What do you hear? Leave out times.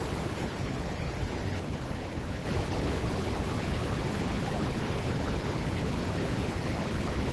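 Steady rush of water pouring over the Krka River's waterfalls and cascades, an even hiss with no breaks.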